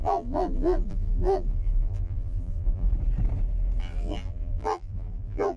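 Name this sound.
dog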